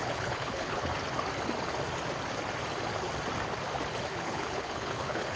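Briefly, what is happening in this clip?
Steady rushing of a shallow stream pouring over rocks.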